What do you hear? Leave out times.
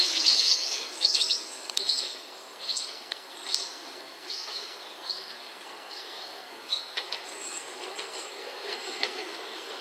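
Small birds chirping and singing in bursts of rapid, high-pitched calls.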